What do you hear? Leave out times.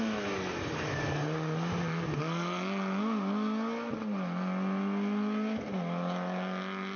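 Peugeot 106 rally cars' four-cylinder engines revving hard through hairpin bends, one car after another. The pitch climbs through the gears and drops on each lift-off and downshift, with tyres squealing in the turns.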